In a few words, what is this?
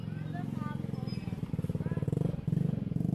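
motorcycle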